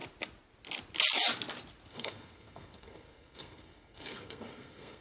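A thin plastic card sleeve being handled, crinkling and rustling in several short bursts, the loudest about a second in.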